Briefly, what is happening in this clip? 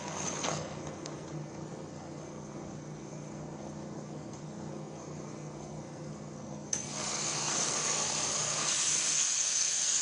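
Horizontal boring machine (1942 Giddings & Lewis Model 25) running with a steady motor hum while its boring bar works in the rear main seal bore of a Ford 302 engine block.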